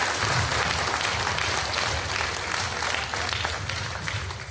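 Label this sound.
applause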